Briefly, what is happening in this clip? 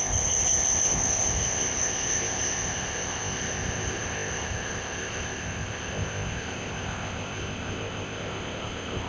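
Tohoku Shinkansen train pulling into the station and braking to a stop: a steady high squeal over the rumble of the running gear, with a whine slowly falling in pitch as it slows.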